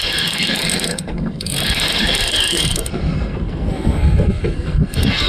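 Fishing reel being cranked in spurts to reel in a hooked fish under load, a fine whirring of the reel's gears, with wind rumbling on the microphone.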